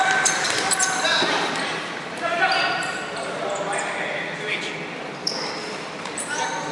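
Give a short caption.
Dodgeballs thrown during play, with thuds and bounces on a hardwood gym floor and players' voices calling out, echoing in a large sports hall.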